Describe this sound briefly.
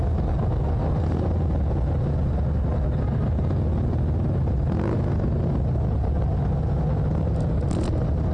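Motorcycle riding through city traffic: a steady, heavy wind rumble on the bike-mounted microphone over the running engine, with a few brief clicks.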